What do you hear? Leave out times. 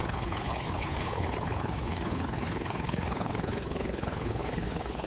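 Military utility helicopter flying close by, its rotor beating steadily under a rush of rotor and turbine noise.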